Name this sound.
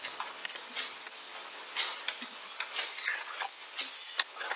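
computer clicks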